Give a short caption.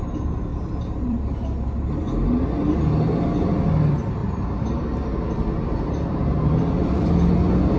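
City bus heard from inside its passenger cabin while driving, a steady engine and drivetrain hum over road noise.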